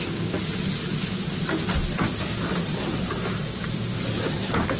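Stainless steel under-counter refrigerator drawer pulled open and its tray of sauce cups handled, with two sharp knocks, one about two seconds in and a louder one near the end. A steady kitchen hum runs underneath.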